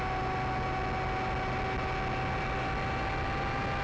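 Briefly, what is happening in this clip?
ParkZone Icon RC seaplane's electric motor and propeller whining at a steady pitch, heard from the onboard camera over loud rushing air noise.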